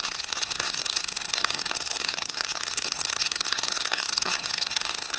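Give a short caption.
MIG welding arc in globular transfer on 100% CO2 at 33 volts and 450 inches a minute wire feed: a steady crackle with irregular sharp pops as large molten droplets fall into the puddle, an aggressive, high-spatter transfer.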